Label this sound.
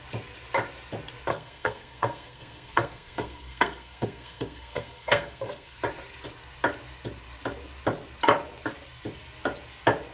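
stirring pot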